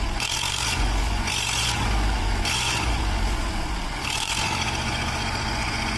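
Tractor engine running steadily under load, driving the hydraulic lift that tips a trolley full of sandy earth. About four short rushes of noise ride over the engine as the earth slides out of the back.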